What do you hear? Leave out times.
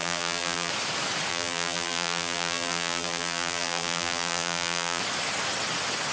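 Waterfall: a steady, unbroken rush of falling water, even and hissy with no changes.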